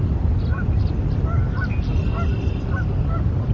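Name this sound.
waterfowl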